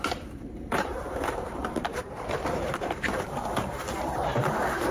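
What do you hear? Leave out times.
Skateboard wheels rolling over concrete, broken by several sharp clacks of the board striking the ground.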